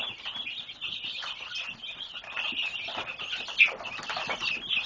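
A flock of week-old Cornish Rock broiler chicks peeping while they feed: a steady chorus of many overlapping high peeps, with one louder peep about four seconds in.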